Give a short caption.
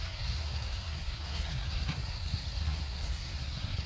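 Outdoor ambience: a steady low rumble under a constant high-pitched hiss, with scattered faint chirps.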